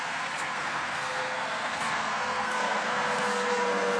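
A motor vehicle running, heard as a steady noise with a faint tone that sinks slowly in pitch from about a second in.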